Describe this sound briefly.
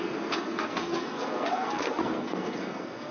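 Vehicle engines and road traffic running steadily.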